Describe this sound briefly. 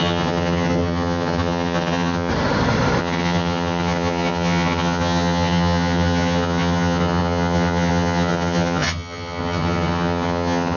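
Hot oil sizzling steadily in a large wok as batter fritters deep-fry.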